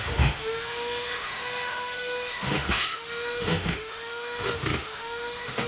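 Machine running with a steady high whine whose pitch sags briefly about six times, each time with a clunk, as if loaded for a moment.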